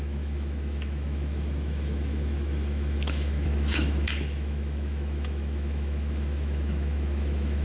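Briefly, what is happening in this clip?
Snooker balls clicking: about ten short, sharp clicks spread irregularly as the cue strikes the cue ball and balls hit each other. A steady low hum runs underneath and is the loudest thing.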